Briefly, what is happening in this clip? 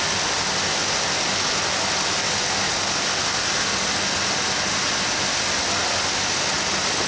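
Industrial carpet overlock (serging) machine running: a steady mechanical whir with a hiss.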